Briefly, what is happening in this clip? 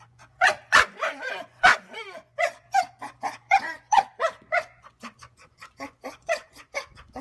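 A dog barking and yipping at a ball floating out of reach in a wading pool, in two long runs of quick calls with a short pause between them.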